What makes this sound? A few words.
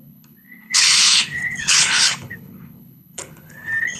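magpie-robin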